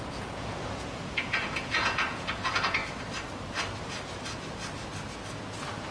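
Light metallic clicks and rubbing as nuts are threaded by hand onto the lower ball-joint mounting studs of a car's steering knuckle. The clicks come in a quick cluster from about one and a half to three seconds in, with a few single ticks later.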